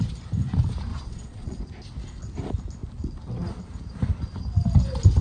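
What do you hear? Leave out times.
Puppies' paws scrabbling and thumping on a hardwood floor as they romp and tumble, in irregular runs of taps and thuds.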